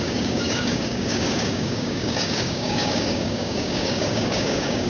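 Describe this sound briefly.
Passenger train crossing a steel truss bridge, heard from on board: a loud, steady rumble of wheels on the rails with many irregular clacks.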